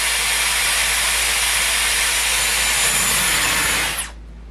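Dyson Airwrap blowing a steady rush of air through its curling barrel on the cool shot, setting the freshly wrapped curl. About four seconds in it is switched off and the air cuts out with a short falling whine as the motor spins down.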